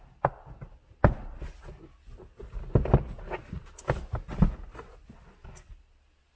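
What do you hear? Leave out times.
WeatherTech molded rubber floor mat being lifted and pulled out of a car's front footwell: irregular scuffs, rustles and soft knocks.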